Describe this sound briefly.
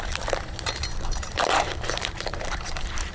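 Live mud crabs clambering over one another on grass: irregular clicks, crackles and scrapes of their shells, legs and claws knocking together.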